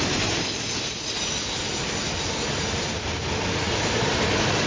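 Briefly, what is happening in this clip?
Enclosed autorack freight cars rolling steadily past: a continuous rumble and rattle of steel wheels on the rails, with high-pitched wheel squeals coming and going.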